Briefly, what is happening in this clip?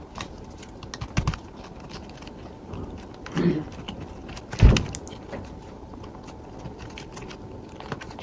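Irregular small clicks, taps and rustles of hands handling the exposed internals and chassis of an opened Lenovo ThinkPad X240 laptop, with a few louder knocks scattered through.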